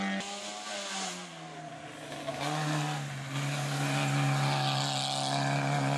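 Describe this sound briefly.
Small four-cylinder rally hatchbacks driven hard up a hill-climb course, one after the other. Each engine's pitch climbs under full throttle and drops sharply at every gear change.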